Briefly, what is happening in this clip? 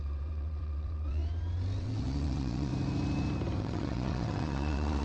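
Leopard 1-based armoured recovery vehicle's 10-cylinder MTU diesel idling.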